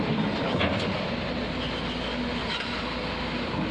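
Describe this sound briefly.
Hyundai HX360L mining excavator working, its diesel engine and hydraulics running steadily with metallic clanking.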